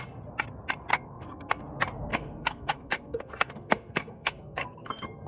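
Hammer striking a flat steel blank laid over an anvil block: rapid, sharp metallic blows, about three or four a second and unevenly spaced, as the cut blank is shaped into a curved blade.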